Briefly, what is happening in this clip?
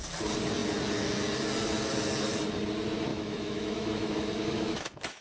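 Small folding quadcopter drone's propellers buzzing steadily.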